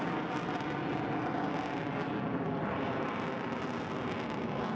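Eurofighter Typhoon's twin EJ200 turbofan engines in afterburner: a loud, steady jet roar with a crackle running through it.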